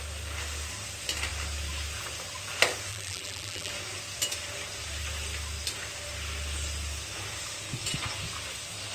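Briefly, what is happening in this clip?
Spice-and-gram-flour-coated peanuts deep-frying in oil in a kadhai on a low flame, a steady sizzle with a few sharp clicks.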